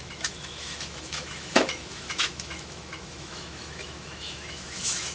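Light clicks and taps of hands working a rubber gasket onto the edge of a windshield glass, with one sharper knock about one and a half seconds in and a short scrape near the end, over a steady low hum.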